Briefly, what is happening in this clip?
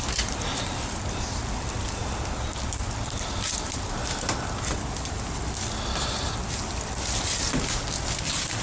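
A dog's paws rustling and crackling through dry fallen leaves under a thin layer of fresh snow, in scattered light ticks and clicks.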